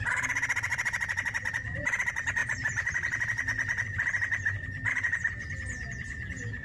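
White-crested laughingthrush giving bursts of rapid, rattling chatter, four runs of fast repeated notes; after the last run, a little past halfway, only a thin steady high note carries on.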